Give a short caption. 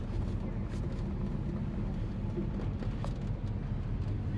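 A 1957 Chevy's engine and road noise heard from inside the car while it cruises at a steady pace: a constant low hum with a few light clicks and knocks.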